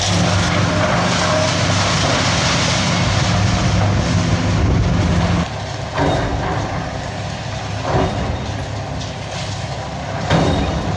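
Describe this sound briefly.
Diesel engines of hydraulic excavators running under load while they tear into a concrete building, with steady crunching and clattering of breaking concrete and debris.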